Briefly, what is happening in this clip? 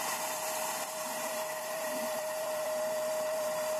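Wet/dry shop vac running at full speed, sucking standing rainwater out of a fence post hole through its corrugated hose. A steady whine over a loud rushing hiss.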